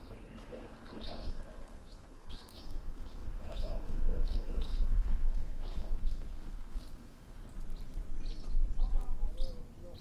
Buzludzha, Bulgaria, Drone - In front of Buzludzha - monologue
A security man is reasoning on Bulgarian about the building and the state of the society in Bulgarian. The swallows are singing, some cars in the background of austrian tourists... this is a recording with two microphones
Стара Загора, Бългaрия